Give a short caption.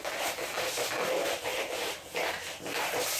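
Whiteboard eraser wiping marker ink off a whiteboard in a series of faint rubbing strokes.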